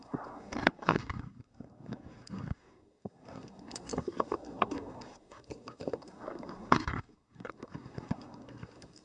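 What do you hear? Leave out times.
Scuba diver's breathing heard underwater: slow, repeating swells of regulator hiss and exhaled bubbles gurgling, broken by several sharp clicks and knocks from the diver's gear.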